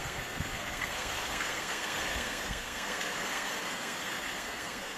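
Heavy rainstorm: rain pouring steadily on the trees and foliage along with strong wind, with a few low rumbles of wind on the microphone.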